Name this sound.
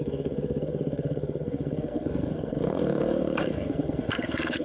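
motorcycle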